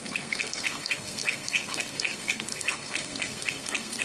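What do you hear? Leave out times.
A cat lapping water from a bucket.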